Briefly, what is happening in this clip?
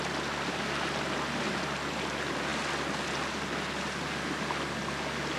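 A small boat's motor running steadily at an even pitch, under a constant rush of water.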